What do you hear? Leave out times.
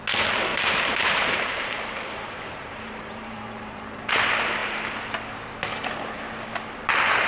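Gunshots echoing across a valley at night.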